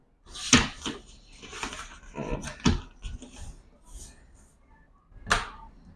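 Paper and a pen being handled on a tabletop: a few sharp knocks and taps, the loudest about half a second in, with rustling and a short brushing sound near the end.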